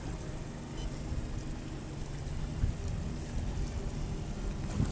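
Steady low rumble of a fishing boat's motor running, mixed with uneven low buffeting on the microphone.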